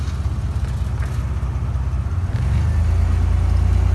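Flat-fender Jeep engine running with a low, pulsing rumble that grows louder about two and a half seconds in as the Jeep pulls away from a stop sign.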